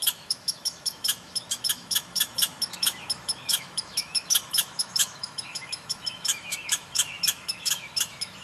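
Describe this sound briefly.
Two red squirrels quarrelling.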